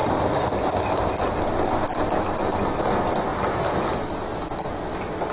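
HO-scale model steam locomotive and wagons running during a shunt, a faint, irregular patter of small clicks and rattles from the wheels on the rail joints and points.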